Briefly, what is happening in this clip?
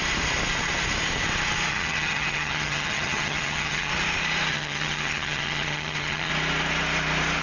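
KD 400 mini rice huller running steadily as it mills dried paddy into rice: a constant motor hum under a steady rushing hiss of grain passing through the machine and pouring from its outlet chute.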